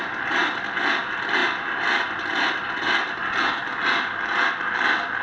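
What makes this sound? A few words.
radio receiver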